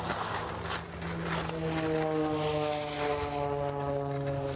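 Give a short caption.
Aerobatic propeller plane's engine droning in flight.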